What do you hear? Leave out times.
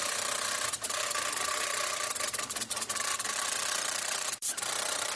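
Robotic hand-tufting gun running, its needle driving yarn into the backing cloth with a rapid, steady mechanical rattle.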